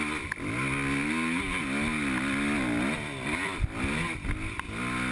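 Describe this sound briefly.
Yamaha dirt bike engine revving up and down hard under throttle, with a couple of sharp knocks.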